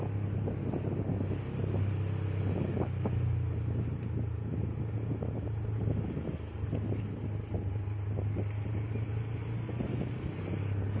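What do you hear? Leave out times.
Motorcycle engine running steadily while riding, with wind rushing over the microphone.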